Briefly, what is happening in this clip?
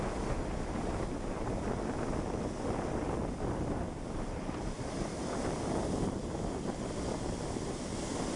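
Sea surf breaking on a sandy beach, mixed with wind buffeting the microphone in a steady, loud rush.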